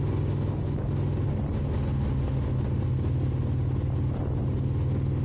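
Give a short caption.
Yamaha XT1200Z Super Ténéré's parallel-twin engine running steadily under way.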